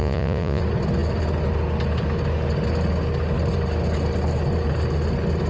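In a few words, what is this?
track loader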